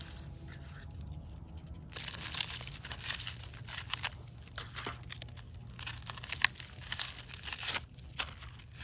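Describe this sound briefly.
Dry, papery onion skins crackling and tearing as red onions are peeled with a knife.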